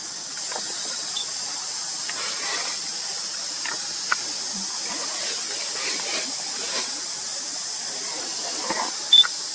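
Forest ambience: a steady high-pitched hiss with faint scattered rustles of dry leaves as the monkeys shift on the leaf litter. There is a single sharp click a little before the middle, and a brief louder sound with a short high note near the end.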